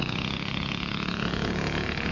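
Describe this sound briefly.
Small single-cylinder minibike engine running at race pace.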